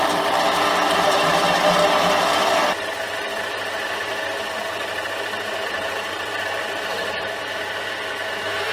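Mini lathe running with a constant motor hum as a twist drill cuts into spinning aluminium, chips curling off. About three seconds in it gives way to a quieter, steady sound of a turning tool cutting the aluminium.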